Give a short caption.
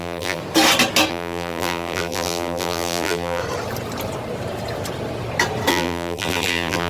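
A metal ladle clinking and scraping against stainless-steel pots and plastic tubs as desserts are scooped and stirred.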